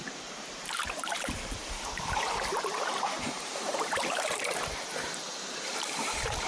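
River water sloshing and splashing as a person wades through a shallow pool, in irregular splashes that start about half a second in.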